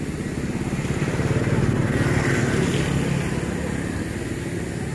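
An engine running with a rapid, steady throb, growing louder to a peak about two seconds in and then fading.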